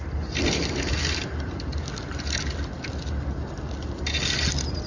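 A hooked bream splashing at the water's surface in several short bursts as it is drawn in on a float rod, over a steady low rumble.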